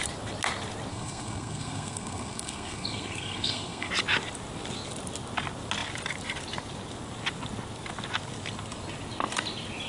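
A few sharp plastic clicks and taps as a plastic seasoning shaker is opened and shaken over a plate of meat, the loudest about half a second in. Faint bird chirps twice.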